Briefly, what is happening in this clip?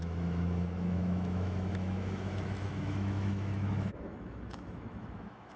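Heavy diesel truck engines pulling past on a highway, with road noise.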